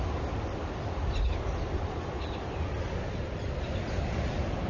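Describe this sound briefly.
Wind buffeting the microphone as a steady, uneven low rumble.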